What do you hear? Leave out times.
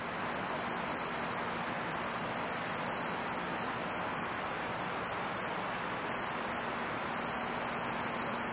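Night insects calling.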